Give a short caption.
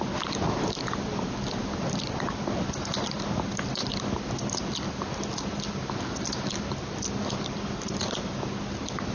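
Close-miked wet mouth sounds.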